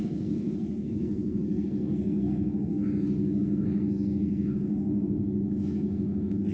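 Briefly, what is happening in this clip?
A steady low hum with a few held tones, from an unseen source, runs throughout. Faint, scattered rasps come from wool yarn being drawn through jute sacking with a needle.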